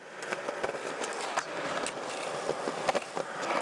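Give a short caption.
Skateboard wheels rolling, with several sharp clacks of the board hitting the ground.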